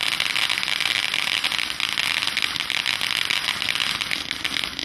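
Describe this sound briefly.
Royal Party Fire Phoenix conical firework fountain burning.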